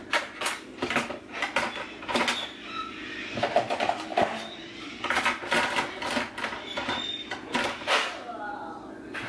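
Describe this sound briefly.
Metal cutlery and kitchen utensils clinking and clattering as they are handled and laid into a plastic cutlery tray in a drawer: many short, irregular clinks and knocks.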